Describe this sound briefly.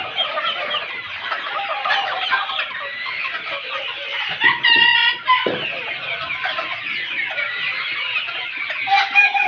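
A flock of 75-day-old deshi (Bangladeshi native) chickens clucking and chattering continuously.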